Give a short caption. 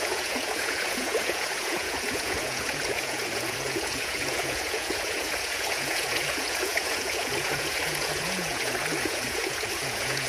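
Water running steadily through the freshly cleared breach in a peat beaver dam, the pond draining out through the gap.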